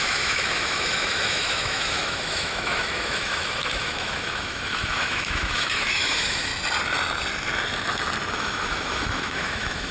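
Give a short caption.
Sleds scraping and sliding over an icy, slushy street.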